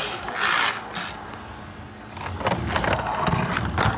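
Plastic toy wheel loader being handled and turned over by hand: irregular rubbing and scraping of plastic, with a sharp knock about four seconds in.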